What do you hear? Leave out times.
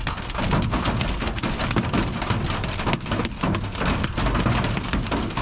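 Hail and rain pelting a car's roof and windshield, heard from inside the cabin: a very loud, steady clatter of countless small impacts over a low drumming.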